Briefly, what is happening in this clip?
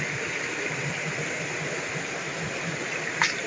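Steady rush of flowing stream water.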